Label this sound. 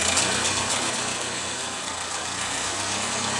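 tractor engine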